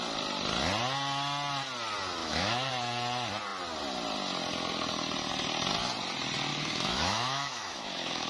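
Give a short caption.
Stihl chainsaw cutting through a felled tree trunk. The engine revs up and drops back again and again.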